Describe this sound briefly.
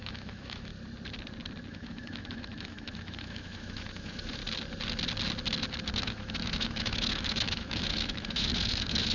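Cruiser motorcycle riding along with its engine running under a steady wash of wind noise over the microphone.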